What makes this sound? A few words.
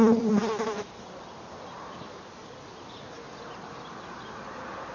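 insect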